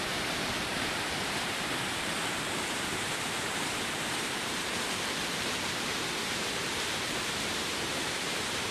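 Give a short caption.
Muddy stream water rushing steadily over rock ledges and small cascades.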